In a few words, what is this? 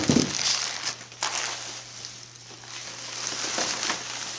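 wrapping paper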